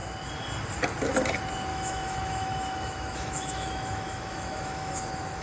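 Steady mechanical hum: one constant mid-pitched tone over a low rumble, with a short louder noise about a second in.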